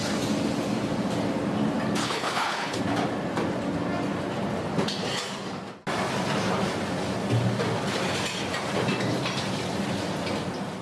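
Metal utensils scraping and clinking against a wok and a steel serving tray, over steady, loud kitchen noise with a low hum. The sound breaks off abruptly about halfway through and again near the end.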